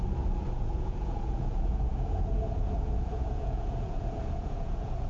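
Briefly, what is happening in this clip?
Electric MTR East Rail Line R-train heard from inside the car as it runs in along the platform, with a steady low rumble and a motor whine that slowly falls in pitch as the train slows.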